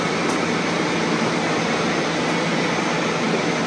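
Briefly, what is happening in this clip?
Steady mechanical hum and whir.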